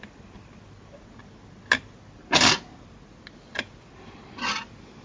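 Plastic clicks and clacks of a DAT cassette being handled and set into an open tape-transport mechanism: a sharp click about one and a half seconds in, a louder clack just after, then a few lighter clicks and a brief rattle.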